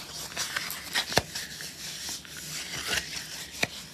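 Hands rubbing and kneading a glycerine-soaked cardboard toilet roll tube on newspaper: soft wet rubbing and rustling with a few scattered sharp clicks.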